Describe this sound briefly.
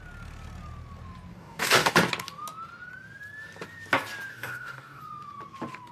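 An emergency-vehicle siren wailing in the background.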